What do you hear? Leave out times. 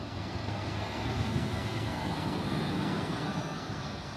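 Scania heavy trucks' diesel engines pulling away and driving past one after another.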